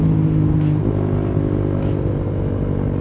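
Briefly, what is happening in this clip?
Motorcycle engine running under way with wind rush, its pitch stepping up and down several times with gear changes and throttle.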